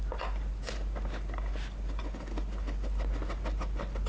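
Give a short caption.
Screwdriver working the screws of a ceiling fan's motor housing.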